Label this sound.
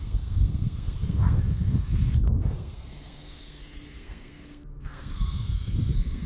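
spray can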